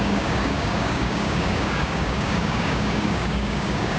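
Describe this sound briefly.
Steady rushing background noise at an even level, with nothing standing out from it.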